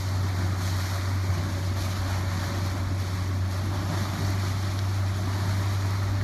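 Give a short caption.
Wind buffeting the microphone over rushing water on a moving motorboat, with the boat engine's steady low hum.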